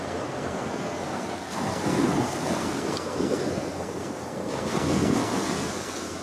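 Small sea waves washing in and out over a pebbly shoreline, the wash swelling twice, about one and a half and four and a half seconds in.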